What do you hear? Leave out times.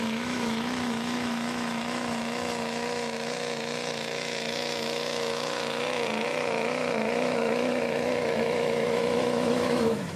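Diesel pickup truck engine at full throttle pulling a weight-transfer sled, held at high revs with a slight wavering in pitch.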